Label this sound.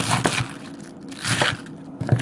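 knife chopping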